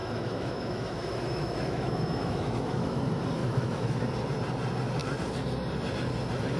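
Steady road noise inside a moving car's cabin: tyres and engine running at speed.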